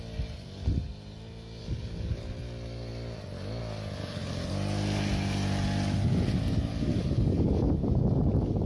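Small mini motorbike engine revving up and down in pitch, several times. In the last few seconds it gets louder and rougher.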